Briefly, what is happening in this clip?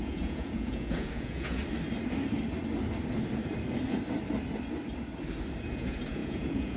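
Train cars rolling past close by: a steady rumble of wheels on rail with irregular clicks over the rail joints.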